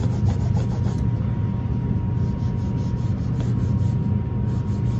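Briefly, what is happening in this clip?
Cloth rag rubbing over a textured canvas, wiping the wet imprimatura stain away to lift out the light areas of the painting. Soft, steady rubbing.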